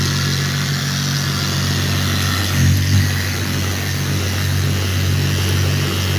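Milwaukee cordless polisher spinning a polishing pad over a wet vanity top: a steady motor hum, with a brief surge in level about three seconds in.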